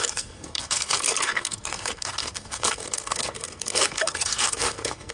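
Long metal crab tongs scraping and clicking against rock and grit inside a water-filled crevice as they probe for a mud crab, a rapid irregular run of small clicks and scrapes.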